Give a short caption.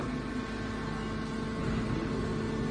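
Hydraulic scrap metal baler's power unit running with a steady hum.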